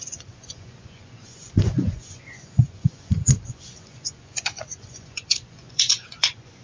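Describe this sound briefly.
Sparse, irregular sharp clicks of plastic Lego bricks being handled, over near silence.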